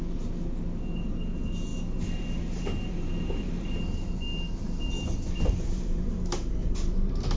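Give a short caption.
Scania Citywide CNG city bus heard from inside the cabin: a steady low engine hum.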